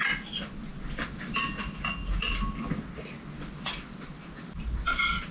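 Metal cutlery clinking against china bowls and plates during a meal: a handful of light, ringing taps about a second apart.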